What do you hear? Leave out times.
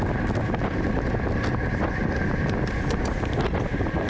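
Steady wind rushing over the microphone of a camera on a moving bicycle, with a loud, even road rumble underneath.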